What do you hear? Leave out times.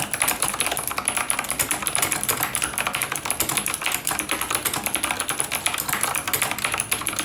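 Continuous fast typing on a Knewkey Rymek typewriter-style mechanical keyboard.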